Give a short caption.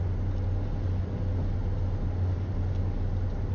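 Steady low hum of a ship's machinery running.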